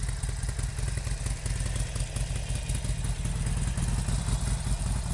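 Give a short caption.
Harley-Davidson Sportster XL883L SuperLow's 883 cc air-cooled V-twin idling steadily with an even, pulsing beat.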